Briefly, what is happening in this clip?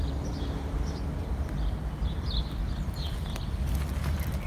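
Outdoor ambience.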